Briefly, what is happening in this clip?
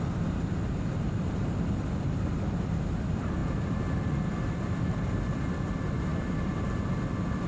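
Boeing 747-400 cabin noise during the climb: a steady, loud low rumble of the engines and rushing air heard inside the passenger cabin.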